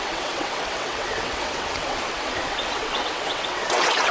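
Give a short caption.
Shallow, clear stream running steadily over pebbles and stones.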